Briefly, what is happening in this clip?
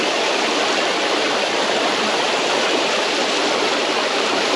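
Water running through a small ditch, a loud, steady, even rush.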